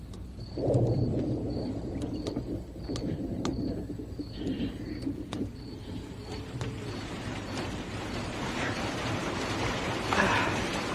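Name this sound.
rain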